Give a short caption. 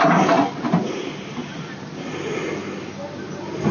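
Handling noise among plastic toys: a scatter of light clicks and knocks.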